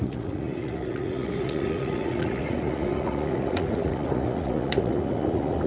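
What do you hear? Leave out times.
Street traffic: a steady low rumble of buses and cars passing.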